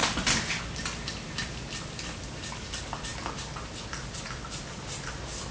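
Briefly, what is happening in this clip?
A Shiba Inu licking and lapping with wet tongue clicks and smacks.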